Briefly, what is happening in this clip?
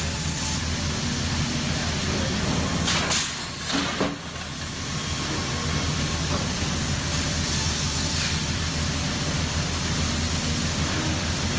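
Sawmill machinery running steadily: a deep motor hum under a continuous hiss.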